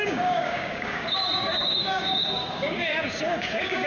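Referee's whistle, one steady high blast about a second and a half long in the middle, over shouting voices of the crowd and coaches in a gym.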